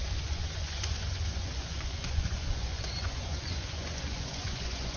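Chicken sizzling on a barbecue grill as sauce is brushed on: a faint, steady hiss and crackle, over a low wind rumble on the microphone.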